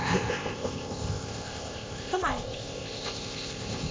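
Brief laughter, then a steady wash of lake water and wind around the fishing boat, with a short rising chirp near the middle.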